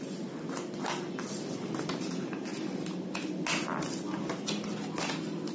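Square sheet of origami paper being folded by hand, corners brought in to the centre and creased: several crisp rustles and crackles of the paper, the sharpest a little under three and a half seconds in. A steady low hum runs underneath.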